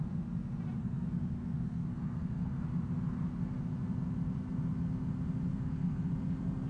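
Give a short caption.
A vehicle's engine running steadily, a low drone with a humming tone whose pitch dips slightly a few times.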